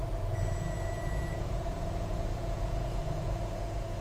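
Steady low electrical hum from repair-bench equipment, with faint background hiss. A faint high tone sounds for about a second shortly after the start.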